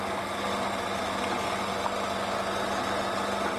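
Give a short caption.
Pillar drill running with a Forstner bit boring into wood: a steady motor tone under the continuous scraping of the cut.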